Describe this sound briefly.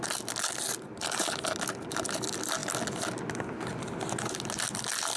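Foil wrappers of 2014 Prizm Soccer trading-card packs being torn open and crinkled by hand, in quick, irregular bursts, one pack after another.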